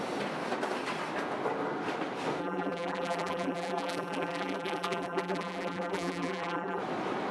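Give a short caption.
Sawmill log-handling conveyors running: a steady loud mechanical din with frequent clattering knocks of logs and chains on steel.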